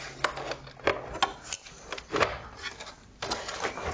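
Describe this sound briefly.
Irregular hard plastic clicks, knocks and scraping from a Nissan Rogue LED headlight housing as the clips holding its mounting tab are worked loose.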